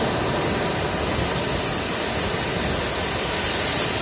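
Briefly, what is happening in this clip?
Ocean surf: small waves breaking and washing up a sandy beach in a steady rush of water.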